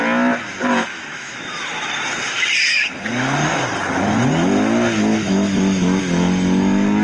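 Rally car engine revving hard as it comes through a bend and accelerates away, the revs rising and falling with brief lifts at gear changes about half a second in. A short hissing burst comes about two and a half seconds in, then the engine climbs through the revs again and drops away near the end.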